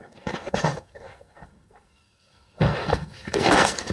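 Handling noise from the recording phone being moved and set back down on the table: a few light knocks, then, about three seconds in, a louder spell of rubbing and bumping.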